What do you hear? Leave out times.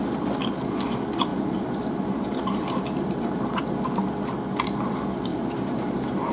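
Chewing and biting of a mouthful of rice and grilled flounder, with scattered light clicks of chopsticks picking at the fish and touching plate and bowl, over a steady low background hum.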